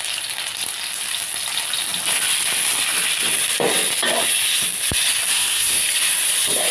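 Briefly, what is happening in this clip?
Minced pork and garlic sizzling in hot oil in a steel wok.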